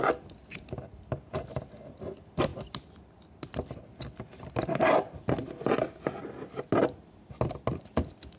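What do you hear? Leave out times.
Plastic segments of a Rubik's snake clicking and scraping as they are twisted by hand, in irregular bunches of clicks separated by quieter stretches.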